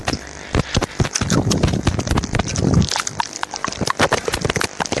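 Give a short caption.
Rapid, irregular clicking and knocking.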